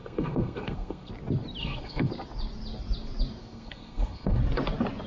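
Scattered knocks and thumps, the loudest about four and a half seconds in, with faint bird chirps behind them.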